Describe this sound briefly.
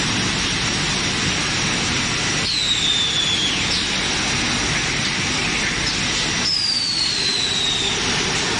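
PVC pipe extrusion line with its online belling machine running: a steady machine noise with a constant high whine through it. Short falling whines rise above it several times.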